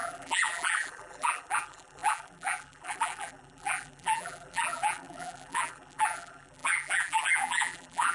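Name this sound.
dog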